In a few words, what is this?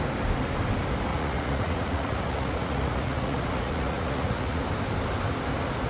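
waterfall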